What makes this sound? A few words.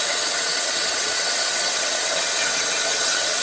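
hair dryer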